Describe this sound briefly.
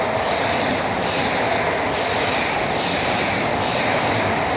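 Deutsche Bahn ICE high-speed train running past along the platform: a loud, steady rush of wheels on rails with a regular beat.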